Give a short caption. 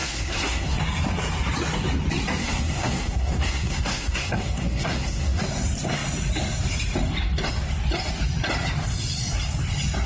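Freight train rolling past.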